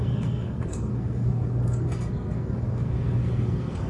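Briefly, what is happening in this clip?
A steady low hum, with a few faint light clicks and taps as berries are tipped from a metal measuring cup into a glass trifle bowl.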